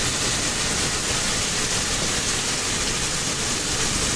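Steak searing in a hot skillet: a steady sizzle.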